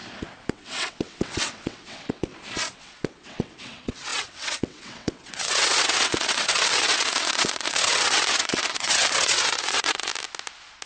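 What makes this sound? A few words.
firework cake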